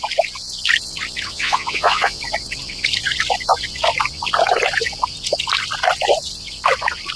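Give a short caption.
Small waves lapping and slapping against a moulded plastic kayak hull in many short, irregular splashes, over a steady high hiss.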